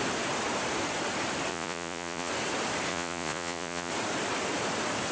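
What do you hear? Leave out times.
Steady rush of a shallow river's current flowing past.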